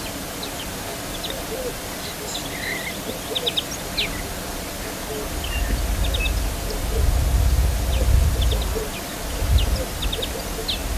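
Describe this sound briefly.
Outdoor bush ambience: small birds chirping in short, scattered calls, over a faint steady hum.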